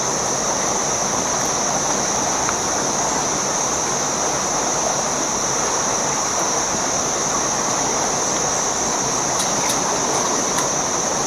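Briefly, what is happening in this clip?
Stream water rushing steadily between boulders, with a constant high-pitched insect drone over it.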